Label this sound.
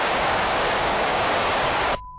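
TV static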